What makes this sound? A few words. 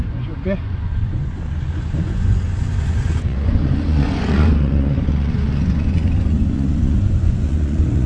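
jeepney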